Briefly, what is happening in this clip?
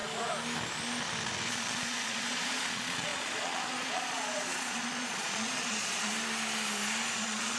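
Turbocharged diesel engine of a 10,000 lb Pro Stock pulling tractor running flat out under load as it drags the weight sled, a steady loud tone with a hiss on top.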